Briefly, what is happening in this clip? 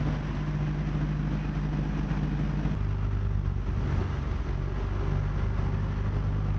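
North American B-25 Mitchell's twin radial engines droning steadily, heard from inside the glazed nose on final approach to landing.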